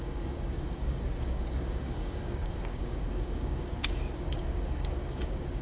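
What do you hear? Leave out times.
Light metallic clicks and ticks as a screwdriver and small metal parts are worked on a disassembled Robin engine carburetor.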